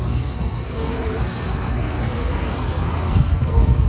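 Insects chirring steadily in a continuous high-pitched drone, over a low rumble.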